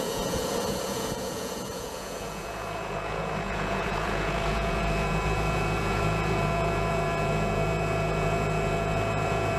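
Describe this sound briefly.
Helicopter engine and rotor spinning up, heard from inside the cockpit.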